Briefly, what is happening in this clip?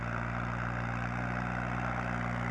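Tractor engine sound running steadily at a low idle-like pitch, which shifts in small steps a few times.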